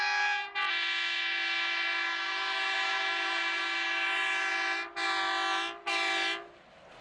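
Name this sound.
train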